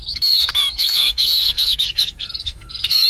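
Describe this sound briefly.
A flock of munias chirping continuously in a dense chorus of rapid, high chirps. It is a lure-call recording of the kind used to draw munias into trapping nets.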